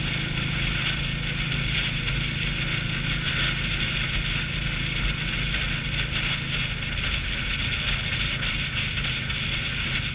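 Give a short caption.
Indian Scout motorcycle's V-twin engine running steadily at highway cruising speed, with a constant rush of wind and road noise.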